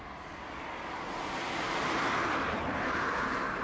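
Transall C-160D's two Rolls-Royce Tyne turboprop engines droning on landing approach, growing louder as the aircraft comes closer, loudest about two seconds in, with a slowly shifting, phasing tone.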